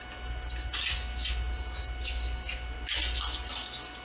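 Tarot cards being gathered up by hand: faint slides and light taps of card stock, a few separate strokes, the sharpest a little after three seconds in.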